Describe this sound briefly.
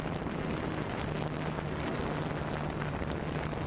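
DJI Inspire quadcopter's motors and propellers humming steadily in flight, one constant low hum, with rushing wind noise on the microphone.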